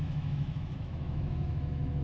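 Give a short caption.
John Deere tractor engine running steadily under load, heard from inside its cab as it pushes corn silage on the pile with a front blade.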